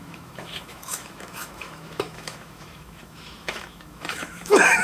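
Someone chewing a crunchy snack chip with the mouth closed: faint, scattered crunches. A short loud burst of voice comes near the end.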